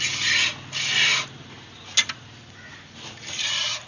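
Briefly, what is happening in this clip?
Water buffalo being milked by hand into a metal pail.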